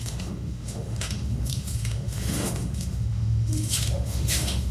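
Paper Bible pages being turned and handled, a string of short, soft rustles and crinkles at uneven intervals, over a steady low hum.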